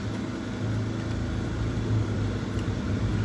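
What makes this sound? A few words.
car engine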